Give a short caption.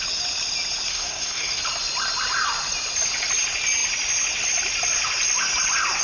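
Rainforest ambience: a brook trickling steadily.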